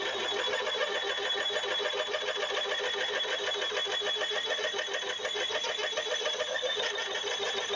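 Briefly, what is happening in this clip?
Warco WM180 lathe drilling with an 18 mm twist drill fed from the tailstock.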